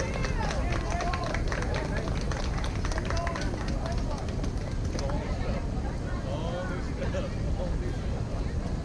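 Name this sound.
crowd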